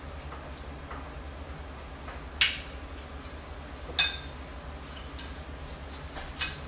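Dishes and tableware clinking during a meal: about three sharp clinks, the loudest almost two and a half seconds in, with a few fainter taps, over a steady low hum.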